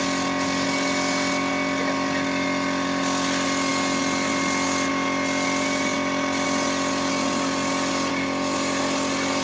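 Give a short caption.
Air spray gun hissing as it sprays wood polish, the hiss breaking off briefly several times, over the steady hum of the air compressor running.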